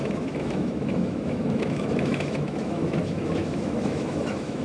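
Konstal 105Na two-car tram set running, heard from inside the car: a steady rumble of wheels on rails and motors, with faint light clicks and rattles.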